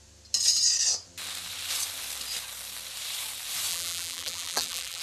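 Sliced onions sizzling in hot oil in a wok as a metal spatula stirs and scrapes them round the pan, frying until soft and translucent. The sizzle starts about half a second in, bright at first, then settles to a steady hiss, with one sharp click near the end.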